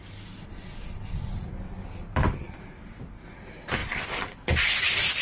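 Sandpaper rubbed by hand along a hickory axe handle, sanding between coats of oil to knock back the raised grain. The rubbing is faint at first, with a single knock a little before the middle. Near the end come loud, quick back-and-forth strokes, about four or five a second.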